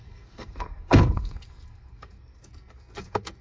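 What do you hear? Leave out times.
Someone getting into a Suzuki hatchback: scattered clicks and knocks with keys jingling.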